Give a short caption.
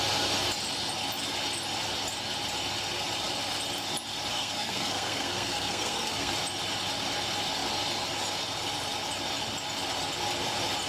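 Pillar drill running, its bit cutting down through two clamped metal pieces with a steady grinding chatter.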